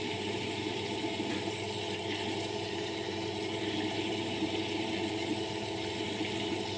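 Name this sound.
tap water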